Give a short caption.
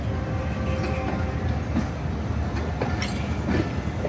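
Passenger coaches of a train rolling slowly past: a steady rumble of steel wheels on rail.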